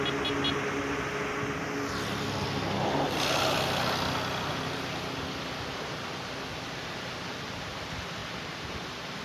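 A motor vehicle engine running, fading away about two seconds in, then a steady even rush of noise.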